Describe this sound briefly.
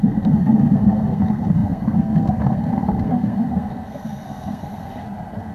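Scuba diver's breathing underwater.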